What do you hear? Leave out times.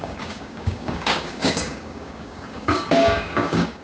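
Indesit IDC8T3 condenser tumble dryer running, its drum turning with laundry falling inside: irregular knocks and clicks over a steady low hum.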